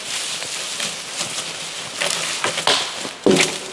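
Footsteps crunching through dry leaves and twigs on the forest floor, with dead branches rustling and knocking as they are carried. The steps grow louder as they near, the loudest crunch about three and a half seconds in.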